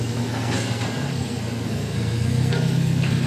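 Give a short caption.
Chainsaw engine running at high speed under load while ripping a log lengthwise into planks.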